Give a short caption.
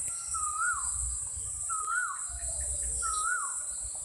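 Evening insect chorus of crickets, a steady high-pitched chirring.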